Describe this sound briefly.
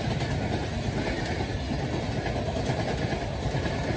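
Express train of LHB coaches behind an electric locomotive passing close by at speed.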